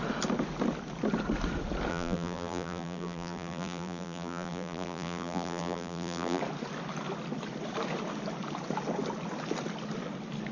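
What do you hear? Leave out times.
Water lapping and trickling against a plastic fishing kayak's hull, with scattered small clicks and taps and a faint steady hum underneath.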